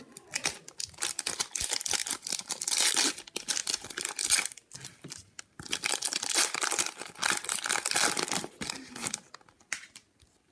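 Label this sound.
card pack wrapper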